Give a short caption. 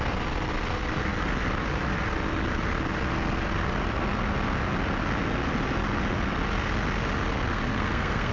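Loud, steady wind rush on the microphone at highway speed on a 2023 Yamaha R1, with the bike's inline-four engine running steadily beneath it.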